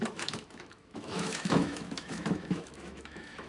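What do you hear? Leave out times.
Plastic packaging crinkling, with irregular knocks and taps as hands handle a model aircraft fuselage and work at its canopy quick-release latch.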